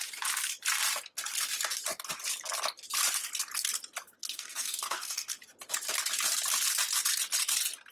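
Aluminium foil crinkling and crackling as hands press and crimp it closed to seal a foil packet, a continuous run of crackles broken by a few short pauses.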